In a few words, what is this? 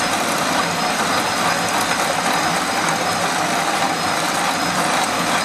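drain cleaner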